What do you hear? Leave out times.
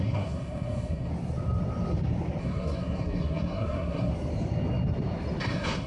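Steady low rumble of traffic and machinery.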